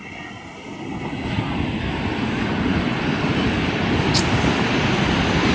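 Heavy sea surf: a large wave breaking and its whitewater rushing up the beach, a steady rushing noise that swells louder from about a second in.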